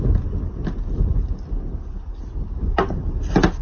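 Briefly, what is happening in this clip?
A shave hook scraping the lead seam clean on a flue pipe before welding, with a few sharp knocks as the pipe is handled. Under it runs a low rumble that swells and fades.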